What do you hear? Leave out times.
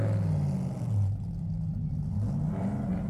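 Classic racing car engines burbling loudly at low revs as the cars crawl past one after another.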